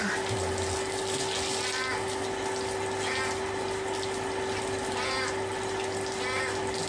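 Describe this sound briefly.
Water gushing from a hose and splashing over a bather's body and onto the ground.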